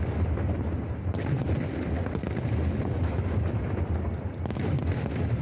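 Aerial firework shells bursting in a dense, continuous barrage: an unbroken rumble of booms, with sharper cracks standing out about one and a half, two and a half and four and a half seconds in.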